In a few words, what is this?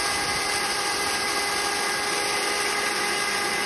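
grain mill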